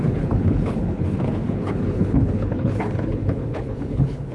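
Footsteps and light knocks going down a yacht's interior stairs, at irregular spacing with one louder knock about halfway through, over a steady low rumble.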